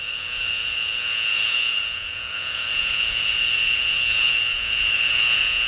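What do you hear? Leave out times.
Jet engines of a Lockheed F-117 Nighthawk, two General Electric F404 turbofans, whining steadily at taxi power.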